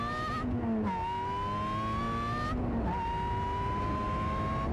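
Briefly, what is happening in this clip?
The Ariel Atom 3.5's supercharged 2.0-litre Honda K20 four-cylinder accelerating hard.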